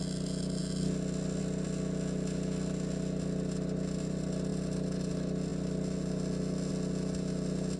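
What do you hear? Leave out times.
Harbor Freight portable generator's engine running steadily under the load of a MIG welder, with the welding arc hissing and crackling over it as beads are laid.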